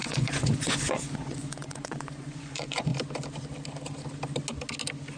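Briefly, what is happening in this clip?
Screwdriver turning the metal mounting screws of a car radio head unit into its dashboard bracket: scattered small clicks and scrapes.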